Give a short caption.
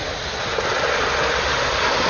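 Gauge 1 live steam model locomotive and its coaches running past close by.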